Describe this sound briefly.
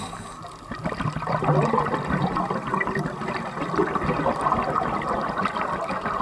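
Scuba diver breathing underwater through a regulator.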